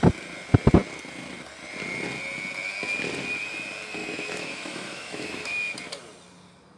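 Hand-held electric mixer running, its beaters whisking cake batter in a bowl with a steady whine; a few sharp knocks come in the first second, and the motor stops about six seconds in.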